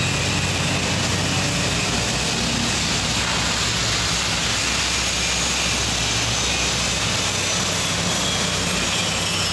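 Steady loud machine noise: an even rushing hiss over a low hum that shifts slightly in pitch, with no distinct strikes.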